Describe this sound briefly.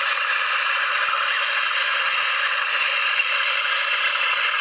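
Handheld MAPP gas torch burning with a steady hiss as it heats a copper pipe joint for brazing.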